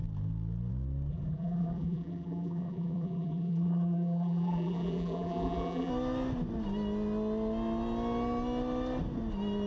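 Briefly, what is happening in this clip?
Lotus Exige S engine heard from inside the cabin, accelerating hard from low speed.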